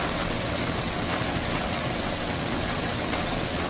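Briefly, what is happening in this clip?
Tractor-driven Deepak mustard thresher running steadily: the tractor's diesel engine holds a constant fast beat under load while the thresher's drum and blower add a continuous rushing whir with a steady high whine on top.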